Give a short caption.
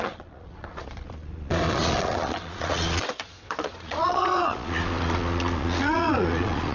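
Skateboard wheels rolling on concrete.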